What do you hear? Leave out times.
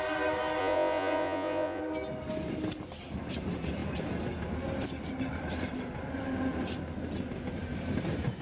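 Diesel locomotive's air horn sounding a chord.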